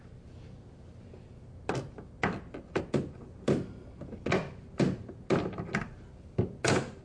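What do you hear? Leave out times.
Steel telescoping slide rails being fitted into a wine cellar cabinet, making sharp metal clicks and knocks.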